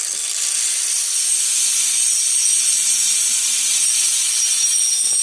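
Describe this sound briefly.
Cordless angle grinder spinning a hard-drive platter as its cutting disc.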